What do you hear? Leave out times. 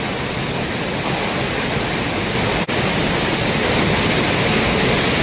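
Steady rush of the River Colne pouring over its weirs, growing a little louder.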